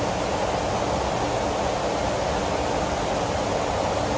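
Heavy rain falling steadily, an even, unbroken hiss of a downpour.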